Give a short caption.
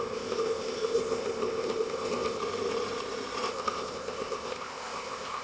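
Countertop glass-jar blender switched on after a click.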